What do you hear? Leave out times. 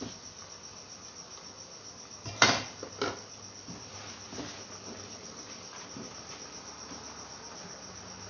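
Metal ladle clinking and knocking against the rim and sides of an aluminium cooking pot while curry is stirred.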